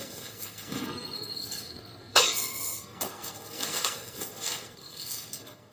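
Stainless-steel kitchen vessels clinking and scraping, with a sharp metallic clang about two seconds in that rings briefly.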